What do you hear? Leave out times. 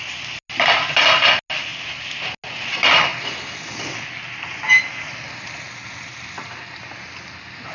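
Crumbled mycoprotein sizzling in a nonstick frying pan over a gas flame, a soy-based glaze just added.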